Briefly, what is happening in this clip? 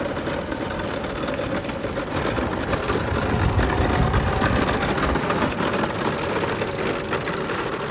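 Small four-wheel mobility scooter's electric drive motor whining steadily as it drives along a tarmac road, with tyre noise.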